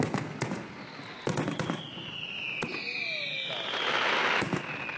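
Aerial fireworks shells bursting in sharp bangs, several in quick succession near the start and again about one and a half seconds in, then single bangs later. A long high whistle falls slowly in pitch through the second half, with a swell of crackling just before the last bang.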